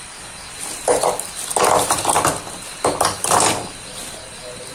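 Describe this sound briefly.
Wooden spatula scraping and knocking against a pan while stirring fried dough pieces through sugar syrup.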